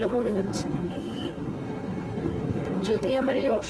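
Steady low hum of a car on the move, heard from inside the cabin.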